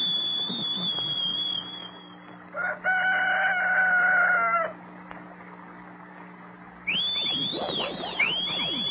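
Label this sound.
rooster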